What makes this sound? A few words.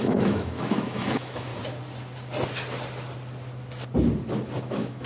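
washing machine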